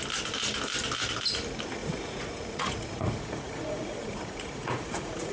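Quick scratchy scrubbing strokes on a circuit board for about a second and a half, cleaning freshly soldered joints with isopropyl alcohol, followed by a sharp click, a knock and another click as the motherboard is handled.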